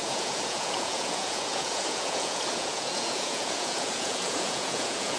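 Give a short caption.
Shallow river running over rocks and gravel: a steady rush of flowing water.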